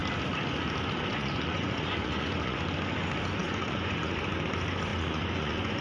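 Heavy diesel engines of a vessel running steadily: a constant low hum under a rushing wash of noise.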